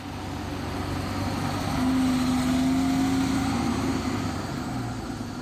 Sound effects > Vehicles
final bus 5
Bus Sound captured on iphone 15 Pro.
bus, finland, hervanta